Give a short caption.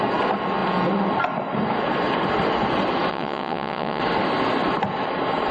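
Steady loud hiss like static, with a faint low hum and a few faint clicks, from the soundtrack of a camcorder night video played back over the hall's speakers.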